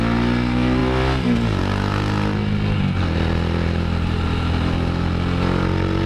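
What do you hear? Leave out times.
Rusi Classic 250 motorcycle engine, heard from the rider's seat, accelerating through the gears. Its note climbs and drops sharply at each upshift.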